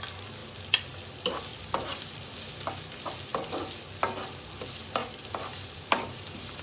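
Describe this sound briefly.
Diced onion and garlic sizzling in hot oil in a nonstick frying pan, stirred with a wooden spatula that knocks and scrapes against the pan in irregular clicks.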